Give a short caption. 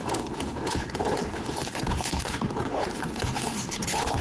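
Cellophane wrapper of a Panini Prizm basketball-card cello pack being torn open and crinkled, with cards handled in between.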